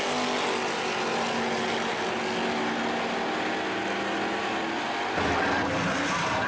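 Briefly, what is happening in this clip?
A drag-racing car launching hard from the starting line and running at full throttle down the strip, its engine note climbing as it pulls away.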